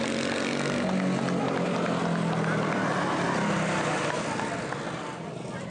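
Quarter midget race car's single-cylinder Honda 160 engine running hard as the car goes by, its pitch sliding, easing off a little near the end.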